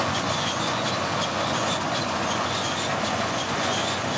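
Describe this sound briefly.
NS 920 combine harvester running steadily as it cuts and threshes standing crop: continuous engine and machinery noise.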